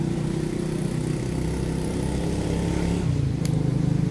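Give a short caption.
A motor vehicle's engine passing by.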